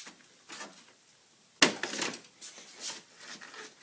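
Plastic retaining clips on a Jeep Liberty's front grille being pulled up by hand. There is a sharp click a little under two seconds in, among fainter clicks and rubbing of the plastic grille.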